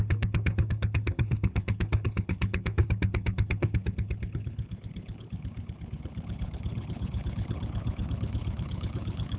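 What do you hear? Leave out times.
Wickström AC inboard motorboat engine running steadily with an even, rapid firing beat while the boat is under way.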